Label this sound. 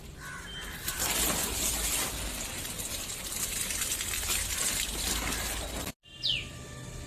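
water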